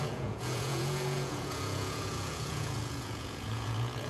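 Several demolition derby vehicles' engines running hard and revving, their pitch rising and falling as they push against each other.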